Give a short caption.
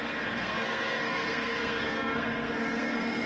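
Underground core drilling rig running: a loud, steady mechanical drone with several steady whining tones that hold throughout.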